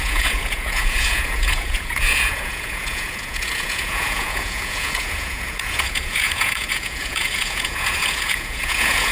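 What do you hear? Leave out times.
Water hissing and splashing along the hull of an Epic V10 Sport surf ski under way in rough swell, with frequent short splashes from the paddle blades. A low rumble of wind on the microphone runs underneath.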